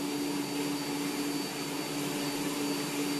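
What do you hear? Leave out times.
Electric stand mixer running at a steady speed, mixing biscuit dough: an even motor hum with a faint high whine over it.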